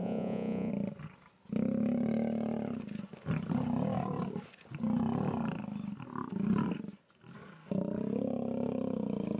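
Male lions fighting, roaring in about six long bouts of a second or two each, with short breaks between.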